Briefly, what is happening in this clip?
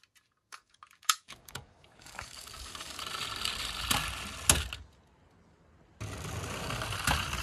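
Plastic toy cars clicking and clattering as they are handled in a cardboard box.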